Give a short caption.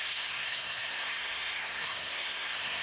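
Oxy-acetylene cutting torch with its cutting oxygen on: a loud, steady hiss as the jet burns through steel plate.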